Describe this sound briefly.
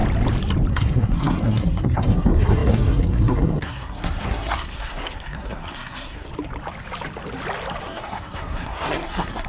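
Heavy wind buffeting the microphone.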